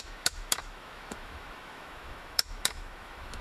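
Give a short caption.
Moss and bark rustling as they are handled and spread.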